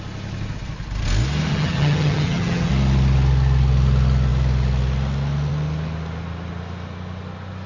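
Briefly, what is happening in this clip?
Motor-vehicle engine sound, running steadily.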